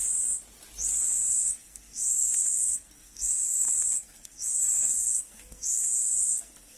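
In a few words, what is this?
insect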